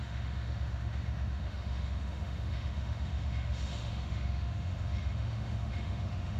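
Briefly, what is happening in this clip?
Freight train's autorack cars rolling past with a steady low rumble.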